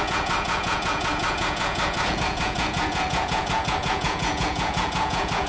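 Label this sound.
hydraulic breaker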